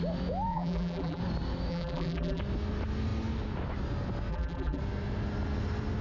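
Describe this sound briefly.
Kawasaki Z900's inline-four engine, with an aftermarket full exhaust system, pulling through a gear.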